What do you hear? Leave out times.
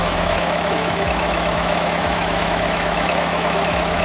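Car engine idling.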